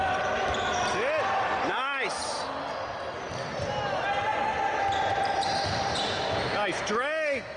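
Basketball sneakers squeaking on a hardwood gym floor, several short sharp squeaks that rise and fall in pitch, the clearest about two seconds in and again near the end, with a basketball being dribbled during play.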